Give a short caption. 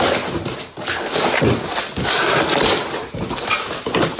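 A cardboard box being unpacked: a utility knife cuts along the box and its tape, cardboard flaps scrape and rustle, and pieces thunk as they are pulled out and set down. The sounds come in irregular bursts with short silent breaks.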